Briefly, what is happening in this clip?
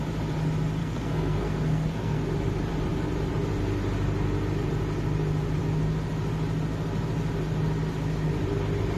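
Kubota MU 5502 tractor's four-cylinder diesel engine running steadily under load while it works a rotavator through puddled paddy mud.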